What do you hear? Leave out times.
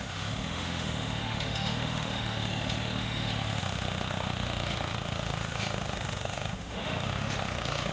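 Miniature toy tractor's motor running steadily as it pulls a seed drill through sand, with a low hum and a few brief dips in level.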